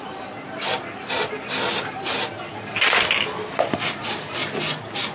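Aerosol spray-paint can hissing in a quick series of short bursts, about two or three a second. Some are brief puffs and the longest runs about half a second.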